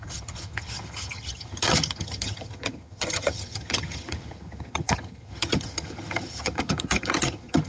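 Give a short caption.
Small objects handled close to the microphone: irregular rustling and soft knocks, with several sharp clicks scattered through.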